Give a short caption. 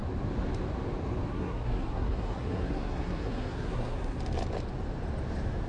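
Heavy city street traffic close by: cars and a city bus running.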